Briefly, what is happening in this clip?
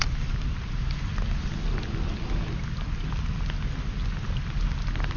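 Steady rain falling, with scattered sharp drop ticks over a low rumble.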